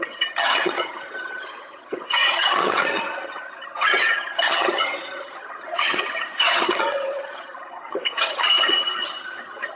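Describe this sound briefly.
Lollipops clinking against the stainless-steel buckets of a candy packing machine's feed conveyor.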